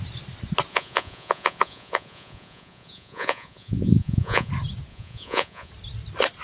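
Kitchen knife dicing sliced raw potato on a plastic cutting board. A quick run of light taps comes first, then single chopping strokes about once a second.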